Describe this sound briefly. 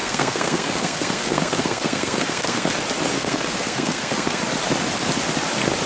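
Steady rain falling, with drops hitting an umbrella held overhead and the wet road: a dense, even stream of small drop ticks.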